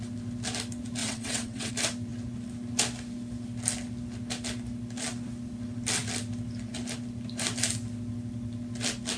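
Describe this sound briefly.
YuXin 9x9x9 puzzle cube being turned by hand: irregular clicks and clacks of the plastic layers, in quick runs with short gaps. A steady low hum sits underneath.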